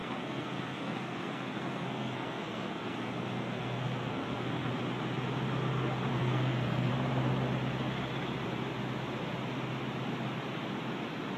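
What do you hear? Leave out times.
Partly frozen waterfall rushing steadily, its water still pouring through the ice.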